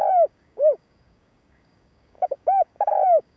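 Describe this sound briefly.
Spotted dove cooing.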